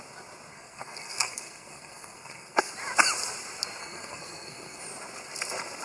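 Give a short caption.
Long-tailed macaques splashing and wrestling in shallow water: soft sloshing broken by a few sharp slaps and splashes.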